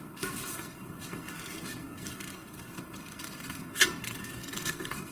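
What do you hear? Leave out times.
Scissors snipping through a sheet of white paper, cutting out small circles.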